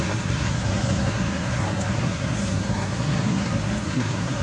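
Steady low rumbling noise with a faint constant hum running through it.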